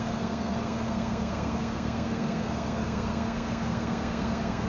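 An engine running steadily: a constant drone with a strong hum that neither rises nor falls.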